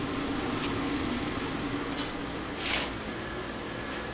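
Seafood market background noise: a steady din with a low hum that fades out about three seconds in, and two short clatters near the middle.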